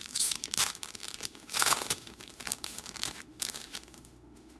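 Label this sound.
card wrapper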